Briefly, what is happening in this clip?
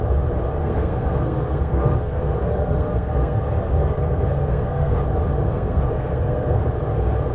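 ČSD class EM 29.0 rack-railway electric multiple unit running along the line, heard from the driver's cab: a steady low rumble of the running gear with a constant whine of several steady tones over it.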